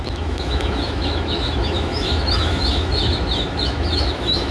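Blue Runner ducklings peeping: many short, high peeps that grow busier from about two seconds in. A couple of light knocks near the start.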